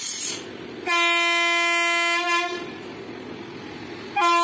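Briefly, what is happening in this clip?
Indian Railways electric passenger locomotive passing along the platform: two bursts of hiss.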